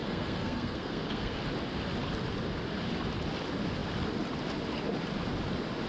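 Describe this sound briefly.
Whitewater rapids rushing and splashing around a kayak, with wind buffeting the microphone.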